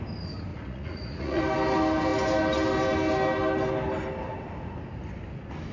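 Freight train's hopper cars rolling past with a steady low rumble and wheel noise. About one and a half seconds in, the locomotive's horn sounds one steady chord for about three seconds.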